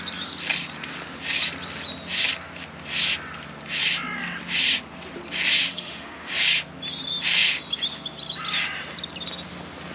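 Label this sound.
crow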